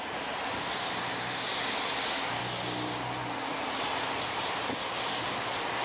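An ICE electric train running past over the rails, a steady rushing rumble with a low motor hum that swells for a moment midway through.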